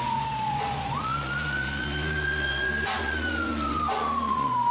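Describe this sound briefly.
Fire truck siren in a wail: each cycle rises quickly, holds briefly.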